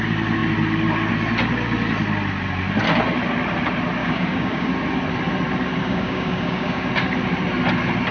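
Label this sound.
backhoe loader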